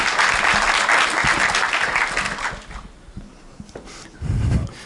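Audience applauding, the clapping dying away about two and a half seconds in. This is followed by two dull, low thumps.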